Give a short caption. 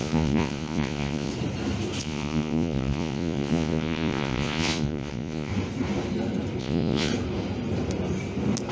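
Passenger train running along the track, heard from inside the coach at an open window: a steady rumble of wheels on the rails, broken by irregular sharp clacks as the wheels cross rail joints.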